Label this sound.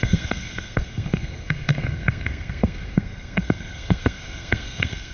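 ferry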